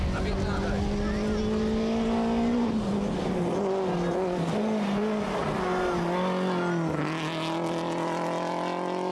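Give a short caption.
Rally car engines revving hard as the cars pass on the stage, the engine note climbing and dropping again and again with the gear changes.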